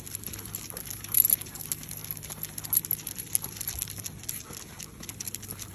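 Footsteps of a walker and a basset hound on a concrete sidewalk: a steady run of light irregular clicks and scuffs, including the dog's claws tapping the pavement, over a steady low hum.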